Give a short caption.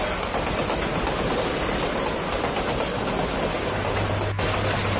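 A train running steadily along the rails, with the continuous rumble and rattle of its wheels and carriages.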